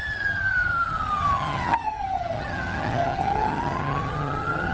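Ambulance siren in a slow wail, its pitch falling over about three seconds and then rising again, over the low rumble of a vehicle engine.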